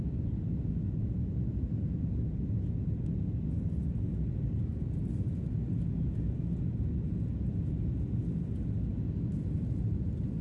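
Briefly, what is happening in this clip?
Airbus A330-300 cabin noise at a window seat during the climb after takeoff: a steady low rumble of the jet engines and rushing air.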